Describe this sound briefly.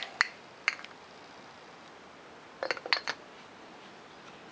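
Metal clinks and knocks of a piston with its rings being worked in and out of a steam engine cylinder casting's bore.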